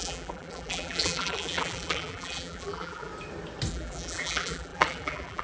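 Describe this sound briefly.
Pickled jalapeños and their vinegar brine being scooped out of a can into a cooking pot with a kitchen utensil: irregular clicks and scrapes with splashes and drips of liquid.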